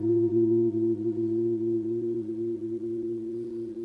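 An electric guitar chord on a Comins GCS-1ES semi-hollow guitar left ringing out, its sustain fading slowly and steadily.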